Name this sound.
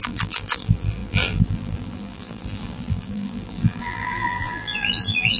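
rooster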